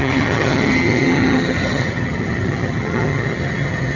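An engine running steadily with a low hum, louder for the first two seconds and then settling.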